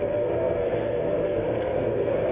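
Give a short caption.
Fire-test furnace flames burning steadily: a constant rushing noise that holds the same level throughout.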